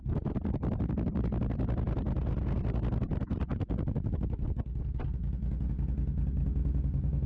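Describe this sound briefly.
Can-Am Outlander 1000's V-twin engine running loud through an RJWC aftermarket exhaust with no silencer insert fitted, very loud and deep.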